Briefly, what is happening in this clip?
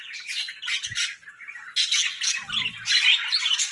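Budgerigars chattering and squawking in a dense, continuous stream of calls.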